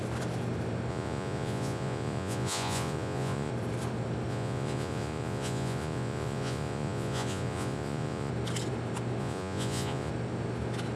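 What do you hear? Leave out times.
Small scissors snipping EVA foam scales.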